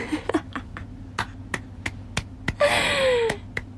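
A woman's breathy laugh at the start, then a series of sharp, irregular clicks. Near the end comes a breathy vocal sound that falls in pitch.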